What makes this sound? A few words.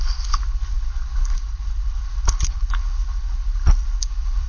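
spoon and bowl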